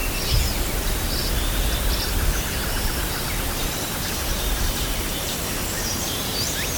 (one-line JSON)
{"title": "Apulo, Cundinamarca, Colombia - Singing Birds", "date": "2013-01-03 06:15:00", "description": "Bird songs during the sunrising. Zoom H2N in XY function at ground level. The recording was taken on Apulo's rural area.", "latitude": "4.52", "longitude": "-74.58", "timezone": "America/Bogota"}